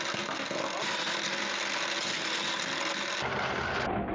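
Toy racetrack's battery-powered booster motor running steadily, a whirring buzz full of rapid plastic clicks as it drives the toy car along the plastic track. About three and a half seconds in, the sound turns duller and heavier in the low end.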